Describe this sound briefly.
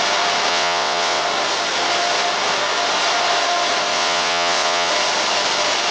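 Beef and onion-spice masala frying in an aluminium pressure cooker: a steady sizzling hiss with a wooden spatula scraping and stirring in the pot.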